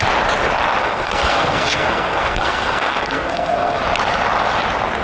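Ice skate blades scraping and carving on the ice, with about four sharp cracks of hockey sticks hitting the puck on passes and shots.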